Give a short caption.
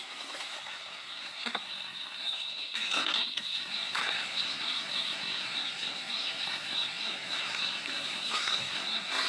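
Crickets chirping in a steady, rapidly pulsing trill.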